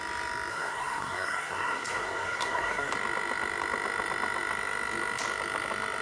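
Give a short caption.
Servos of a 3D-printed robot hand holding a closed grip, giving a faint, steady whine of several tones together.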